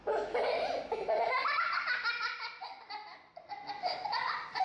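Young children laughing in runs of quick giggles, which break off briefly about three and a half seconds in and then start again.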